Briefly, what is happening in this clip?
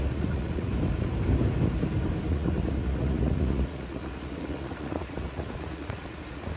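Boat engine running steadily, heard from on board under a heavy low rumble of wind and water noise.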